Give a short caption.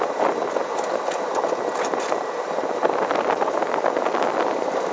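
Electric go-kart conversion with a belt-driven Motenergy brushless motor on the move: steady tyre and wind noise with scattered rattles and clicks from the chassis, and a faint steady whine.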